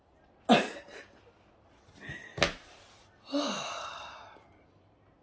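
A woman's wordless, breathy vocal sounds: a short exclamation with a falling pitch about half a second in, then a longer falling sigh past the middle, with a sharp tap just before it.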